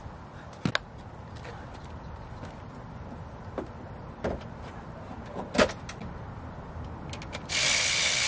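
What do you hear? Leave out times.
Clicks, knocks and clatter of a car battery being handled and swapped in an open engine bay.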